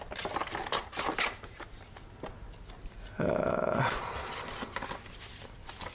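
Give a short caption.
Paper leaflets and card inserts rustling and crinkling as they are handled and unfolded, in soft scattered bursts.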